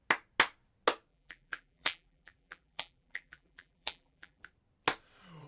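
A person's hands making a string of about sixteen sharp claps, irregularly spaced and uneven in loudness.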